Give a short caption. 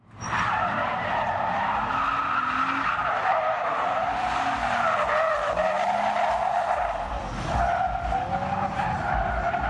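Drift car engine revving up and down hard while the rear tyres squeal and skid through a smoky slide.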